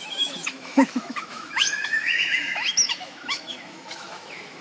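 High-pitched animal chirps and squeaks, with one longer wavering call about two seconds in and a couple of sharp clicks.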